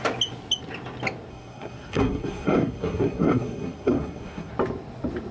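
Irregular metallic clicks and knocks from a lug wrench working lug nuts off a travel trailer wheel, with a few faint high pings near the start, then the knock of the wheel being handled on the hub.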